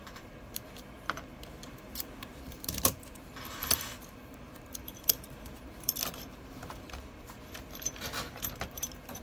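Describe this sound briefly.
Small metal repair tools clicking and clinking against a smartphone's opened housing and the work mat: scattered light taps and scrapes as the phone's screws are worked out, with a few short clusters of louder clinks.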